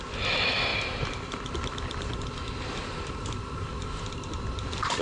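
Small spinning reel on an ice-fishing rod being cranked to bring up a hooked fish: a soft whirring and faint ticking over a steady hiss.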